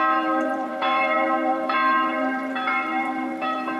Faistenoy, Oy-Mittelberg, Deutschland - church bells and melt water in the village
TASCAM DR-100mkII with integrated Mics
Oy-Mittelberg, Germany, 21 October 2014